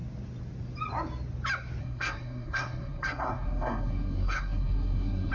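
A dog barking repeatedly, short sharp barks about twice a second, over a steady low hum.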